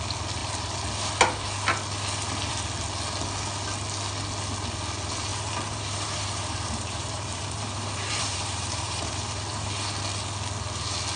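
Chicken masala sizzling in a nonstick pan as cubes of taro (arvi) are stirred into it with a spatula, with two sharp knocks between one and two seconds in. A steady low hum runs underneath.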